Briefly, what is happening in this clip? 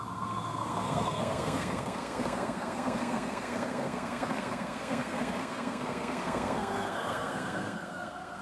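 An Irish Rail 201 class diesel locomotive-hauled passenger train passing at speed.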